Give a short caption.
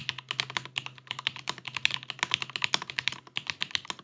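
Typing on a 40% mechanical keyboard with Gateron CJ linear switches, its PCB gasket-mounted on O-rings in a stacked acrylic case. Dense runs of fast key clacks with brief pauses.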